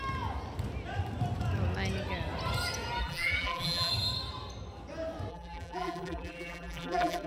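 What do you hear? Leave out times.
A basketball being dribbled on a hardwood gym floor, with players and spectators calling out in the large gym.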